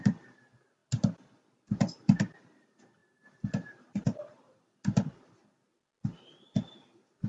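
Computer mouse button clicks, about ten of them at roughly one a second and unevenly spaced. Many are a quick double tick of press and release as dropdown options are picked.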